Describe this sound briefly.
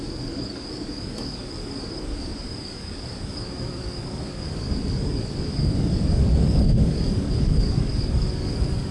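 Steady, shrill insect chorus, a fast pulsing trill that holds through.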